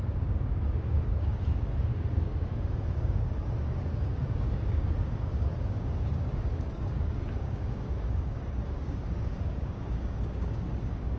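Steady low rumble and hiss of a large concrete railway-station concourse, with no distinct events standing out.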